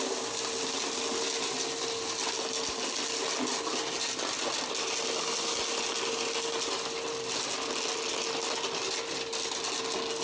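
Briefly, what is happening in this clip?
Bagless Bissell upright vacuum cleaner running on carpet.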